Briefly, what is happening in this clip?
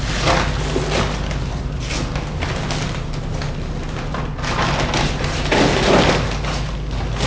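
Irregular rustling and soft thumps of a person handling clothing and a bag, over a steady low hum.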